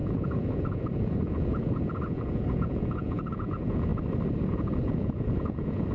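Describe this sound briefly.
Motorcycle under way at a steady speed: a loud, unbroken rush of wind and road noise, with the engine running underneath.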